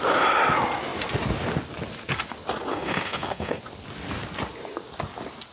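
Footsteps crunching and clicking on loose stones and dry ground, irregular over a steady high hiss, with a short hissing rush about half a second in.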